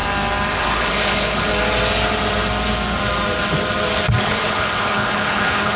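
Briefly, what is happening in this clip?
A steady buzzing hum made of several held tones, broken by four sharp thuds spread through it.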